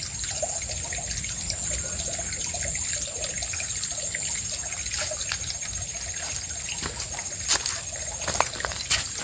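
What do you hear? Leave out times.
Small shallow stream trickling over stones, a steady even water sound, under a constant high-pitched buzz.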